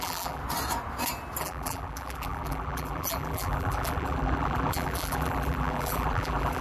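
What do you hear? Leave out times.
Flat-pack steel firebox stove being slotted together by hand: metal panels rubbing and scraping against each other, with a handful of sharp metal clinks spread through.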